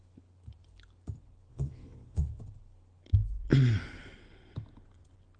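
Irregular clicks and knocks, about six of them, from someone working a computer and handling the equipment to start a video playing. About three and a half seconds in there is a brief, louder sound that falls in pitch.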